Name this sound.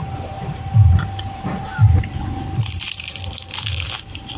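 chewing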